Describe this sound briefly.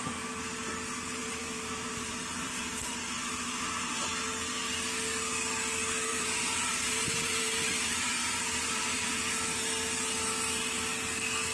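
Steady whir of a household motor appliance running, with a steady hum tone under it.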